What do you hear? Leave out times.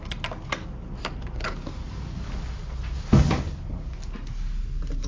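Clicks and knocks of a card-key hotel room door being unlocked and opened.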